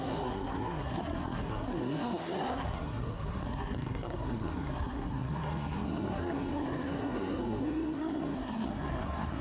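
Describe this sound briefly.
Dirt bike engine heard close up from the rider's own motocross bike, revving up and down with throttle and gear changes through the whole stretch.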